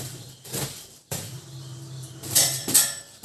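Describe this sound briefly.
A soft grass broom sweeping across a bedsheet.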